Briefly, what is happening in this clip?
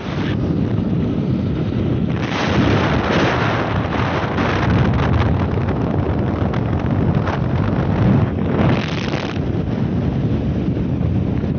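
Loud, steady wind noise rushing over the microphone of a moving bike.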